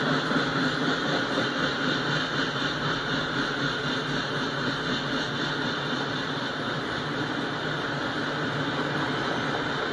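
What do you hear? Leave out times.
Freight train autorack cars rolling past at steady speed: steel wheels on the rails making a steady rumble and rattle.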